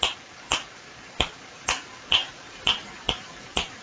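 Finger snapping: eight short, sharp snaps at about two a second, with quiet gaps between them.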